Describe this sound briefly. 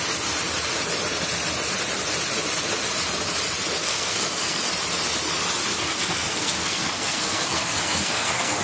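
Strong gush of water pouring from an irrigation pump's outlet pipe into a concrete tank.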